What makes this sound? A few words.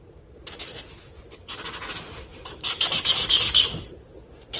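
marker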